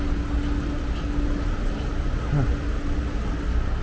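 City street traffic: a line of cars and a city bus idling and crawling alongside, a steady low rumble with a droning engine hum.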